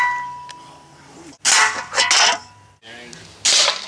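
Target shooting at stacked aluminium beer cans: a sharp crack at the start with a metallic ring that fades over about a second, then further sharp bursts in the middle and near the end.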